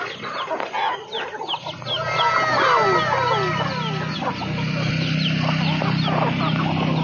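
A flock of young chickens clucking and calling as they feed, many short calls overlapping, with a burst of falling calls about two and a half seconds in. A steady low hum joins about halfway through.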